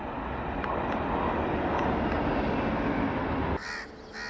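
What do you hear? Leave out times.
A train horn sounds briefly over the running noise of passing electric trains. After an abrupt cut, crows caw again and again in short bursts over a steady hum while an express approaches in the distance.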